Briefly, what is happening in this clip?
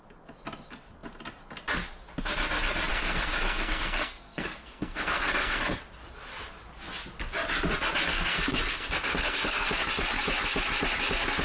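Cordless drill-driver driving small screws into a pine frame in short runs with a thin motor whine, with small knocks of wood and tool between runs.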